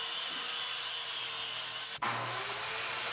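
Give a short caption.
Circular saw cutting through a sheet of plywood while run along a homemade vertical panel-saw rig. The motor runs steadily under load, its pitch dipping and recovering a few times.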